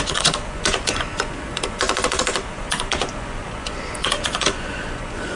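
Typing on a computer keyboard: short bursts of keystrokes separated by pauses, with a quick run of keys about one and a half seconds in.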